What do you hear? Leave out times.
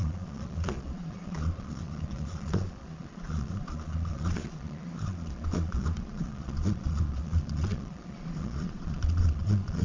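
Pen writing on lined notebook paper: irregular scratching strokes with small ticks as the tip lifts and touches down.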